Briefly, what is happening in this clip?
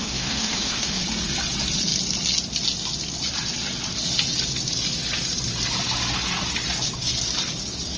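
A jet of water spraying steadily and splashing onto the wet concrete floor and the shallow water of a nearly drained fish pond.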